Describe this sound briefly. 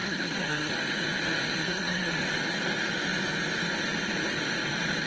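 Steady hissing rush of a handheld canister gas torch's flame, brazing a copper refrigerant pipe joint on a refrigerator compressor until it glows red.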